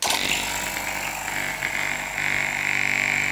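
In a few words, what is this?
vacuum pump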